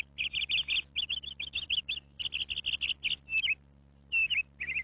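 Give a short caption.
Alexandrine parakeet calling over and over, with rapid fluttering calls in quick runs separated by short gaps.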